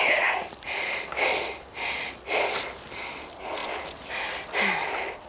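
A person breathing hard and rhythmically, about one loud breath a second.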